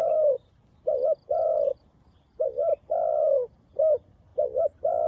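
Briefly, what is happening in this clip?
Spotted dove cooing over and over in short phrases of low coos.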